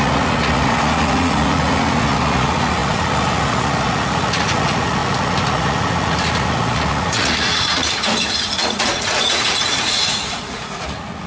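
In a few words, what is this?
garbage truck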